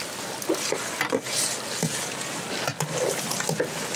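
Metal ladle and spatula stirring chopped snake gourd frying in a large pan, with irregular clanks and scrapes of the utensils against the pan over a steady sizzle.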